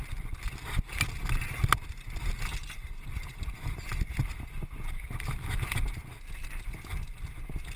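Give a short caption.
Downhill mountain bike running fast over a stony dirt trail, heard from a camera on the rider: a steady low rumble of wind and ground vibration, with scattered clicks and rattles from the bike and tyres over stones.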